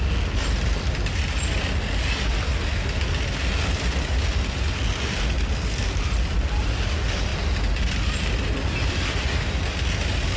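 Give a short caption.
A train rolling steadily past: a loud, unbroken low rumble with a hiss of wheel and rail noise above it.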